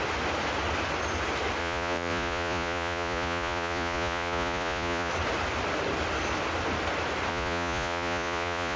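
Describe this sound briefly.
Steady rain falling, an even hiss that holds at one level throughout.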